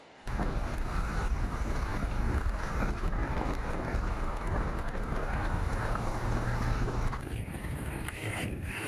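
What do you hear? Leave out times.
Riding noise picked up by a bicycle-mounted camera.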